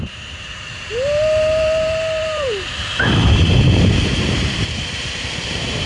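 Zipwire ride: wind rushing over the microphone and a steady high whine from the trolley running along the steel cable. About a second in comes a long held 'woo' from the rider, sliding up at the start and down at the end.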